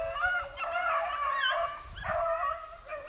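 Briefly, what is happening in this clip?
A pack of rabbit-hunting hounds baying, many voices overlapping in bursts with brief lulls: the dogs are in full cry, running a rabbit on its scent trail.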